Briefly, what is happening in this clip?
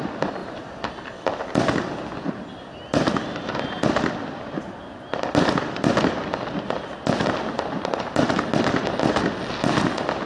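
Fireworks display.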